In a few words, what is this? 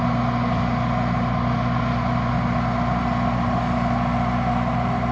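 skid steer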